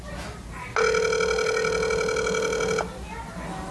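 Ringback tone of an outgoing call played through a smartphone's speakerphone: one steady two-second ring starting about a second in, the call still ringing unanswered.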